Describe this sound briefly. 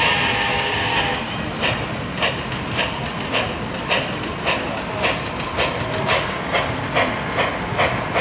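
Sound-equipped HO scale model steam locomotive: its speaker plays a hiss of steam with a held tone.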